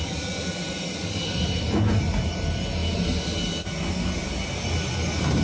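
Ryobi cordless stick vacuum running steadily as it is pushed over a plywood floor, sucking up drywall sanding dust, with a brief louder burst of noise about one and a half seconds in and a smaller one near the end.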